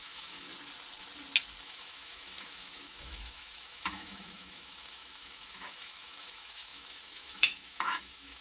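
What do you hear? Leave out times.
Shrimp sizzling in oil in a frying pan, a steady hiss, with about ten sharp clicks of the tongs against the pan and plate as the shrimp are turned and lifted out.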